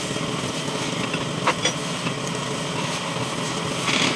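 Drill press running steadily as its twist bit cuts through a thick steel plate, with two sharp metallic clicks a little under two seconds in and a brief scraping rasp near the end.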